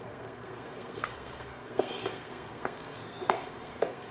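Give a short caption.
Fox nuts, cashews, almonds and raisins roasting in a little ghee in a stainless steel pan with a steady low sizzle. A spatula stirs and scrapes against the pan.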